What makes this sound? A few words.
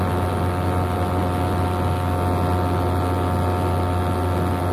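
paramotor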